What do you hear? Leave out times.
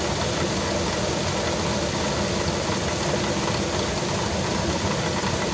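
Stone flour mill running: the upper millstone turning on the lower stone as grain trickles in from the hopper, a steady rough grinding rumble that stays even throughout.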